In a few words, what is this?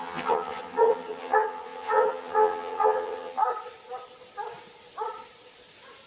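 dog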